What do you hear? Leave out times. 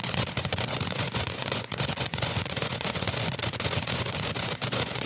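Black Cat 'Big Cat' ground fountain firework spraying sparks with a steady hiss.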